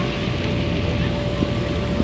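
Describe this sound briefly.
Steady, even background hiss of an outdoor town square at night, with a faint steady hum running under it and a few soft clicks.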